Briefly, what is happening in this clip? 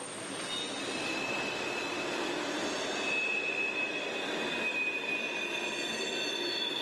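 Norfolk Southern diesel locomotives sounding the horn in a long, long, short, long pattern, the grade-crossing signal, as they approach and pass close by. After the horn comes the steady rumble of engines and wheels on the rails, with thin high wheel squeals as the coal cars roll past.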